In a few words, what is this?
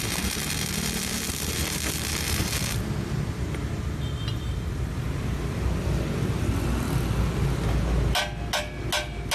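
welder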